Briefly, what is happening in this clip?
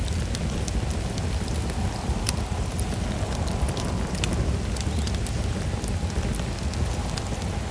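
Wood campfire of split logs burning, crackling with scattered small pops and snaps.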